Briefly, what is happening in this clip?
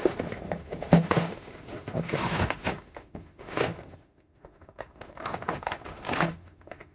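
Packaging of a boxed toy train being pulled and torn open by hand.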